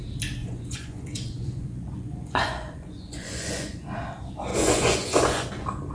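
A person slurping and chewing rice vermicelli noodles from a bowl of broth, in short noisy bursts. There is a sharp slurp about two and a half seconds in and louder, longer slurps around four and a half seconds in.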